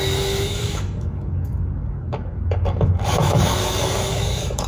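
Cordless electric screwdriver backing out door-panel screws in two short runs: a steady whine for about a second, then a few clicks and a second run of nearly two seconds that opens with two sharp knocks.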